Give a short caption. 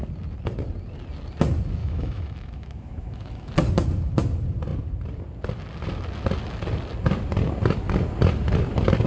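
Fireworks display.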